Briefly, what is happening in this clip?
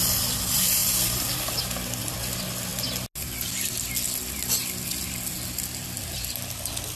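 Meat sizzling on a camp grill, with scattered small crackles over a steady low hum.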